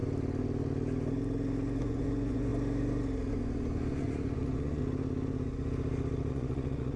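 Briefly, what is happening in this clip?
KTM 1090 Adventure R's V-twin engine running under way.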